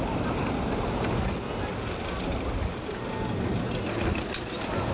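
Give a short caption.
Steady low rumble and hiss of a boat idling on open water.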